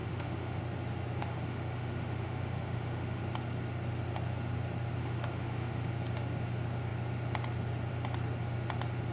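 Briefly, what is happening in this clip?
Scattered clicks from a computer mouse and keyboard, some in quick pairs, over a steady low hum.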